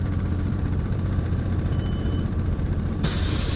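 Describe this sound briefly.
MAZ-203 city bus heard from inside the cabin while under way: a steady low engine and road rumble.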